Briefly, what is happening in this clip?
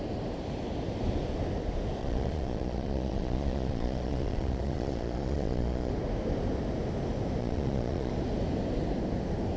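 Ocean surf breaking and washing against a rocky shore, a steady heavy rushing noise, with wind buffeting the microphone.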